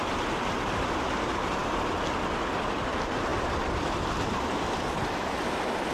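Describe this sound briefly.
Shallow mountain river rushing over rocks and through riffles: a steady water noise.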